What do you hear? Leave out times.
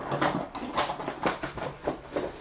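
Trading card packaging being handled and opened by hand, a run of crinkling rustles and clicks.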